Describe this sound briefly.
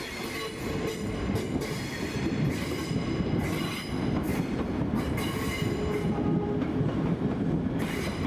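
ScotRail Class 320 electric multiple units running slowly through the station tracks: steady wheel-on-rail rumble with high-pitched wheel squeal and clusters of clicks as the wheels cross rail joints and pointwork.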